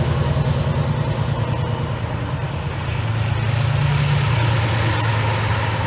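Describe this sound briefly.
The Cummins ISM 10.8-litre inline-six diesel of a 2003 Pierce Quint ladder fire truck running, its pitch rising and falling several times.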